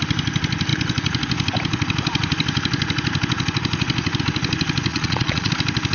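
A small engine running steadily, with a rapid, even pulse.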